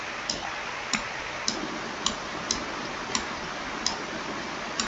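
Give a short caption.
Computer mouse clicking as pencil strokes are drawn.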